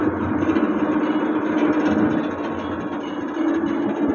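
Palm-oil screw press machine running, a steady mechanical drone.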